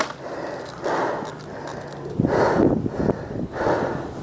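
An airsoft player's heavy breathing and movement noise as he moves up, in soft swells about once a second, with a few sharp knocks about two and a half seconds in.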